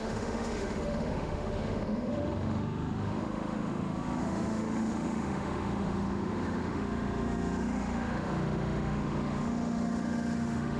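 Outboard motor running steadily, just started on the choke.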